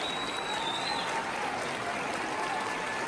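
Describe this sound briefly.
Audience applauding steadily, with scattered voices calling out over the clapping.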